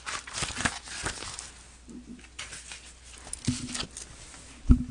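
Paper rustling as the pages of a paperback book are flipped through, in faint scattered bursts, with a soft thump near the end.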